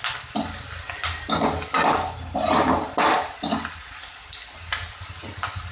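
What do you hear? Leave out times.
Perforated steel skimmer scraping and clinking against a steel kadai at irregular intervals as sliced onions are stirred while they fry in oil, over a steady high sizzle.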